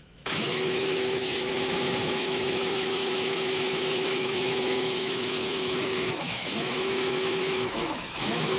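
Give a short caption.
Pressure washer running, a steady motor hum with water hissing from the wand as it sprays inside a plastic washing machine tub. It stops and restarts several times as the trigger is let go.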